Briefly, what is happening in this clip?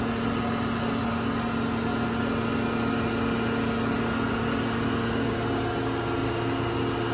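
A 1997 Mazak FF-510 horizontal machining center running under power: a steady mechanical hum made of several held tones.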